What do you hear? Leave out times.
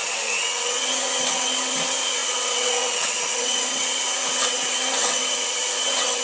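Electric mixer running steadily, its beaters whisking cake batter of creamed butter, sugar, egg and flour in a bowl.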